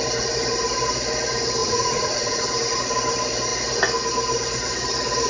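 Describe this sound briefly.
Stand mixer running steadily, its motor whine holding one pitch as the beater turns through thick pound cake batter while sifted cake flour is added. A few light knocks sound over the hum.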